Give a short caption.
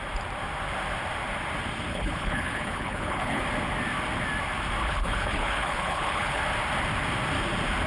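Skis sliding and scraping over groomed snow on a downhill run, with wind rushing over the microphone.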